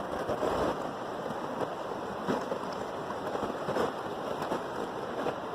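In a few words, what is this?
river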